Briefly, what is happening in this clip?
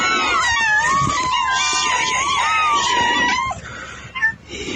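Many cats meowing at once in overlapping, wavering calls.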